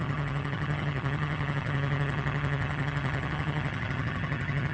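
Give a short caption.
Honda GX200 single-cylinder four-stroke petrol engine driving a longtail propeller shaft, running steadily while the boat is under way.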